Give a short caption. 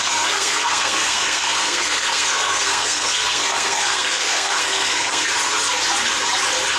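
Steady splashing and trickling of circulating water in a fish tank.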